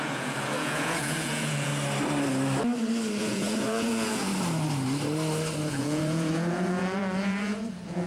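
Rally car engines revving hard as the cars accelerate past, the pitch climbing and dropping again and again with the gear changes. The sound changes abruptly twice, about two and a half seconds in and near the end, as the footage jumps from one car to the next.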